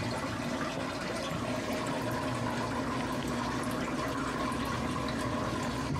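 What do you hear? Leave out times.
Steady, fairly quiet running and trickling of water circulating in an aquarium, under a faint steady hum, with scattered tiny ticks.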